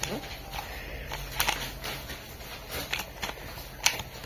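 Plastic pieces of a Moyu pyraminx clicking as its faces are turned quickly by hand: a string of light, irregular clicks.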